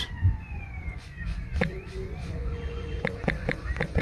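A faint siren wailing, its pitch gliding slowly up and down. A few short light clicks come in the second half.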